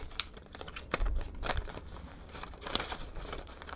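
Paper US dollar bills being handled and sorted by hand, rustling and crinkling, with frequent short crackles and snaps as the notes are flipped and pulled apart.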